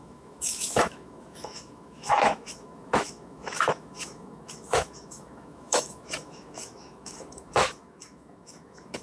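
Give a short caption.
Irregular light knocks and clicks of plastic Play-Doh tubs and lids handled on a plastic high-chair tray, about eight in all, with a couple of brief rustling scrapes.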